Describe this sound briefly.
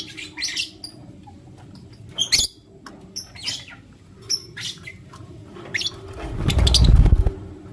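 Rosy-faced lovebirds chirping and chattering in short high notes, with bursts of wing flapping.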